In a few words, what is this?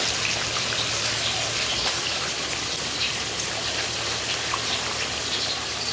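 frying food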